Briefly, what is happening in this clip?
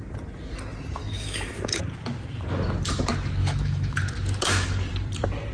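A baby monkey eating watermelon: faint chewing, with a few sharp clicks of a metal fork against a ceramic plate.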